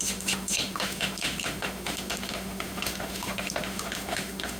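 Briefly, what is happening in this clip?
Chopsticks beating raw eggs in a stainless steel mixing bowl, clicking and scraping against the metal side.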